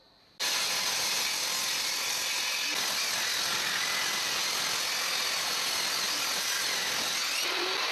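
Table saw running steadily while a rough pallet board is fed past the blade to square its edge. The saw noise starts abruptly about half a second in, after a near-silent moment.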